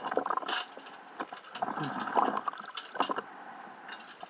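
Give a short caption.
Water sloshing and gurgling around a diver's hands and gear in shallow water, with scrapes and small knocks, coming in irregular bursts.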